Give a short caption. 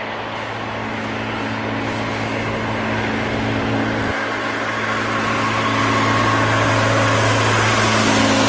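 Jet airliner engines running at taxi idle.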